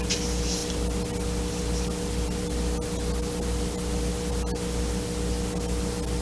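Steady mechanical room hum: a low, evenly throbbing drone with two steady higher tones over a faint hiss.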